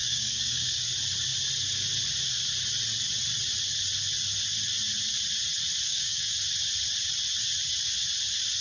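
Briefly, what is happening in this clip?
Steady insect chorus, a continuous high-pitched buzz that doesn't change.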